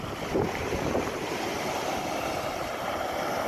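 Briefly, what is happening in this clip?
Small waves breaking and washing up a sand beach.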